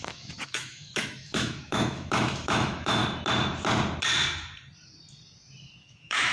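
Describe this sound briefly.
A small hammer driving a nail into a wooden board.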